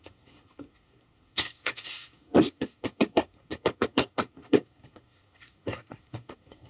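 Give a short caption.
A desktop being cleaned by hand.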